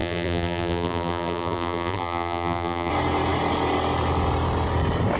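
Yamaha Aerox 155 scooter's single-cylinder engine running as it rides along, its note changing about one and a half seconds in. There is a brief thump near the end.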